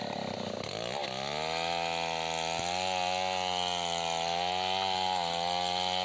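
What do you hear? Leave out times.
Stihl MS 070 two-stroke chainsaw at full throttle, ripping lengthwise along a gmelina log to mill it into boards.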